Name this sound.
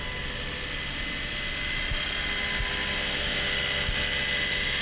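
skid steer engine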